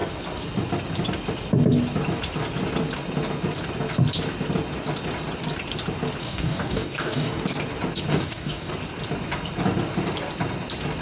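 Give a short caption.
A thin stream of tap water runs steadily from a faucet onto a wooden cutting board in a stainless-steel sink. A few short, sharp knocks break in.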